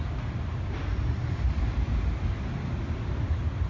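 Low, uneven rumble of outdoor city background noise, with no clear single event.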